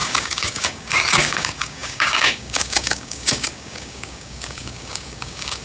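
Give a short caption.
Sticky purple slime handled and pulled from a plastic cup: irregular crackling, popping clicks.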